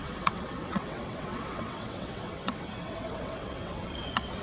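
Steady low background noise with a faint hum, broken by four brief sharp clicks spread through, the first and last the loudest.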